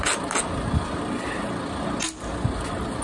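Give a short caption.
Copper-tipped billet striking the edge of a thin flint biface, percussion-flaking it thinner.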